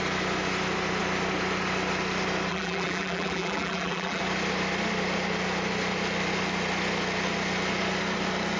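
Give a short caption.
TimberKing 2020 portable band sawmill running steadily as its blade cuts along a log.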